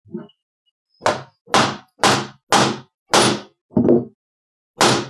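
Yellow poly mallet striking a steel belt end punch, seven sharp blows about two a second with a short pause before the last, driving it through thick 16 oz harness leather onto a poly board to cut the belt's tip end.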